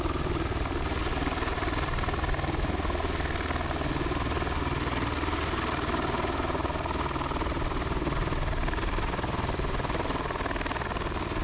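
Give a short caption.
Bell Boeing CV-22B Osprey tiltrotor running on the ground, nacelles upright and both proprotors turning. Its two Rolls-Royce AE 1107C turboshaft engines give a steady whine over a low rotor drone.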